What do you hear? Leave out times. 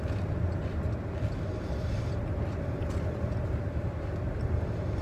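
Steady low road and engine rumble inside a moving car's cabin.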